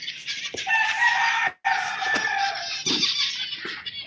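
Many small aviary finches chirping and chattering together, with a rooster crowing over them for about a second and a half, starting about a second in.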